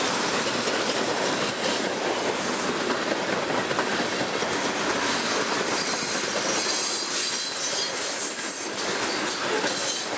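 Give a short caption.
Coal hopper cars of a long freight train passing at speed close by: a loud, steady rush of steel wheels on rail, with frequent clicks and knocks from the wheels.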